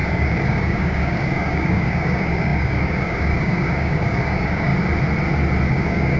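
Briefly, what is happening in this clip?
Cabin noise of a Scania N280UB city bus running on compressed natural gas.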